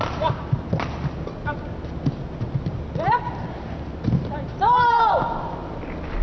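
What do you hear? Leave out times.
A fast badminton doubles rally: a quick run of sharp shuttlecock strikes off the rackets.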